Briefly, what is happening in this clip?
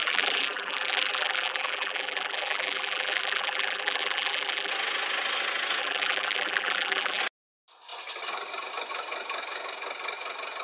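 Toy JCB backhoe loader's motor whirring as it tows a toy tractor and its loaded trolley.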